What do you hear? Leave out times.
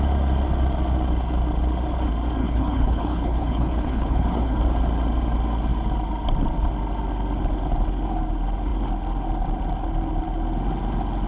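Vehicle engine running steadily with road noise, heard on board during a drive.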